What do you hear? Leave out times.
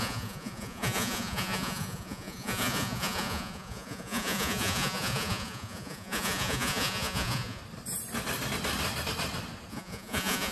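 Double-stack intermodal train rolling past.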